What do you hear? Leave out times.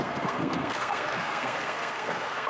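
Water lapping against a small boat's hull, with a few light knocks and clicks from a crab trap and its rope being handled on the deck.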